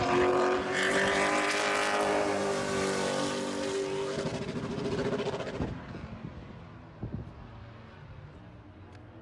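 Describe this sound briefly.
Pro late model stock car's V8 engine running at speed on the track, loud with its pitch rising and falling as the car goes past.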